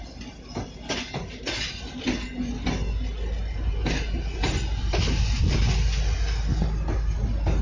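Passenger coaches rolling past close by, their wheels clattering irregularly over rail joints. A low rumble grows from about two seconds in.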